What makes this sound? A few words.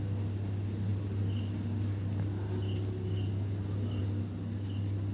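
insects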